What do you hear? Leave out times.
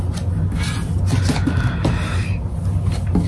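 A flat paintbrush spreading Mod Podge glue over a wooden board, a faint swishing that comes and goes with the strokes, with a few light ticks. A steady low hum runs underneath.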